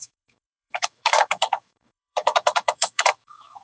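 Typing on a computer keyboard: two quick runs of keystrokes, the first about a second in and the second about two and a half seconds in.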